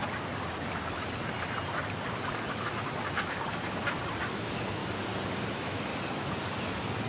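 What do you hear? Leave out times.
A steady rushing outdoor ambience fills the first two-thirds.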